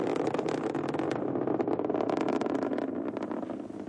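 Ariane 5 rocket climbing after liftoff: the steady roar of its main engine and solid boosters, full of dense crackle.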